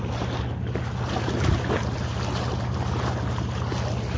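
Footsteps wading and sloshing through shallow floodwater, with a steady low rumble of wind on the microphone.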